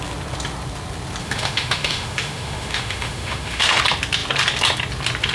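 Paper butter wrapper crinkling as it is handled and peeled back from a block of butter: faint, irregular crackles that become busier about three and a half seconds in.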